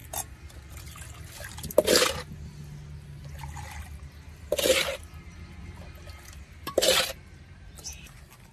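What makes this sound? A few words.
cement slurry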